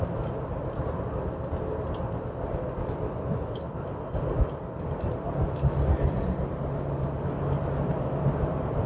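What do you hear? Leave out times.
Steady road and engine noise inside a moving car's cabin at highway speed.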